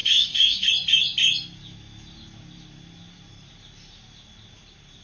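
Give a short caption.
Small birds chirping in quick runs of sharp, high chirps.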